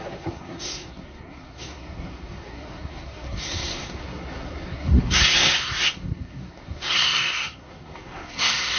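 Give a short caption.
Heavy cement tanker semi-truck creeping over a rough gravel road, with a low rumble under it and repeated short bursts of loud hissing, about seven in all and unevenly spaced.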